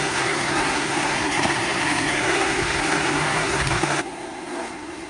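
Water from a backyard pool's rock waterfall splashing into the pool, a steady rushing with a faint hum under it. About four seconds in it cuts off suddenly, leaving a much quieter steady hum.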